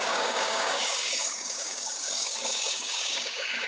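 Engine lathe facing a 12-inch disc of 1018 hot-rolled steel: the tool cuts across the spinning face with a steady rushing noise, a little louder over the first second.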